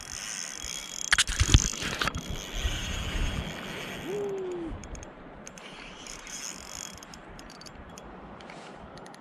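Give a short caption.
Spinning reel working with a ratchety, mechanical sound as a fish is played on a light rod, heavily bent under load.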